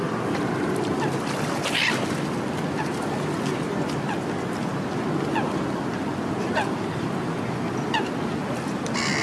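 Water birds calling on a pond: one louder call about one and a half seconds in, then a few faint, short, falling calls, over a steady low background noise.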